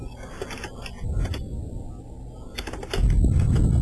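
Computer keyboard keys clicking as a filename is typed, with a quicker, louder run of keystrokes about three seconds in.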